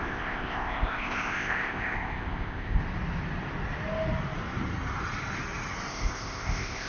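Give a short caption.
City street traffic: cars passing with a steady low rumble and tyre noise that swells and fades as vehicles go by.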